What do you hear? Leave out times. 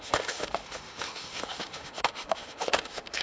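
Irregular handling noise: sharp clicks and knocks mixed with scraping, rustling stretches, as an antique sewing machine's metal parts and its paper manuals are handled.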